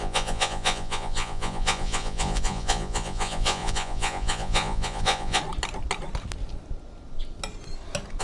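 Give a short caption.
A ricotta batter being beaten by hand in a glass bowl.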